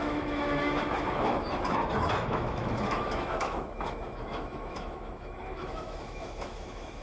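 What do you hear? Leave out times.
Railcar wheels rolling over the track.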